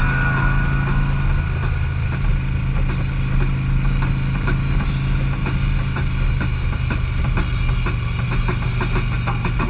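Engine of a 2003 Harley-Davidson Electra Glide Classic, a V-twin, running steadily with a low even rumble while the motorcycle rides up a winding mountain road.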